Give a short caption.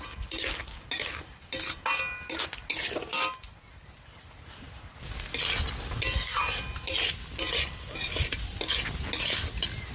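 Potatoes, onion and spices in a little water sizzling in a pan while being stirred and scraped with a spatula, being cooked down. Sharp scrapes and knocks of the spatula on the pan throughout.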